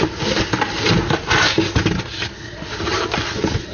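A cardboard shipping box being opened by hand: its flaps folded back and the box handled, giving irregular rustling, scraping and light knocks.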